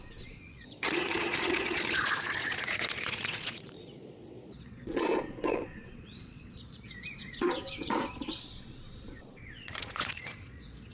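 Sharp taps and knocks of a small tin bucket being set down and handled on gritty ground, with a rush of noise lasting a couple of seconds early on and birds chirping faintly in the background.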